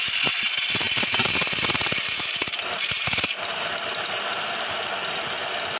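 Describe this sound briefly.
Wood lathe spinning a palm-wood blank while a hand-held flat chisel cuts into it: a loud scraping rasp that comes and goes in repeated strokes as the tool is worked along the piece.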